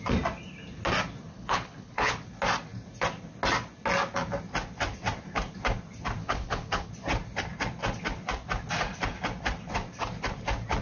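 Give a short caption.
A kitchen knife chopping rapidly on a cutting board, mincing garlic and chilies as finely as possible in place of pounding them in a mortar.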